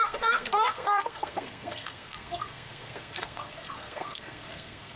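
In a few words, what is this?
chicken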